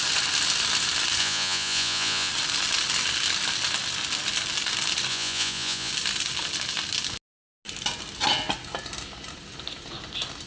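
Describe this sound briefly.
Rice batter for Goan polle sizzling on a hot oiled pan as it is spread round with a ladle, a steady hiss that slowly dies down. After a short break, a few light metal clicks as a steel lid goes on the pan.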